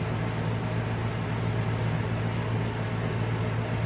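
Steady low hum under an even hiss, unchanging throughout: background room noise from something running in the room.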